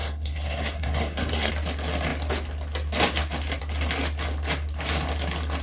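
Clear plastic grow bag crinkling and crackling as it is worked up and pulled free of a colonised sawdust block, with irregular crackles throughout, over a low steady hum.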